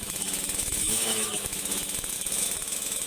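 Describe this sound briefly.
Yamaha V75 two-stroke single-cylinder moped engine, bored up to 72 cc, running with its revs wavering up and down.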